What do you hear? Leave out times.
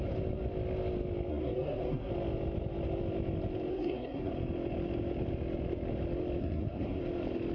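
Dirt bike engine running under load on a rocky trail.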